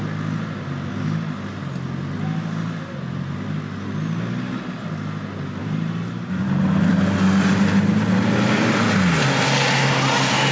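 Off-road 4x4's engine running and changing revs while driving through heavy mud. About six seconds in it revs up and gets louder, with a rushing noise over it, then the revs drop.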